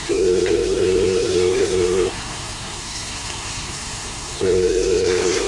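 Telephone ringback tone heard on the caller's handset: two steady two-note rings of about two seconds each, a couple of seconds apart, the sign that the called line is ringing and not yet answered.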